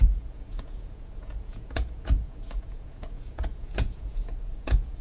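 Baseball trading cards being flipped through by hand, the card edges snapping and clicking against the stack about seven times at an uneven pace, loudest just after the start.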